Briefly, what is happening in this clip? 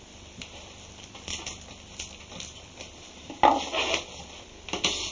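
Split-pine basket splints rustling and scraping in the hands as the bottom of a woven basket is sewn and a fresh sewing strand is threaded in; several short scratchy rustles.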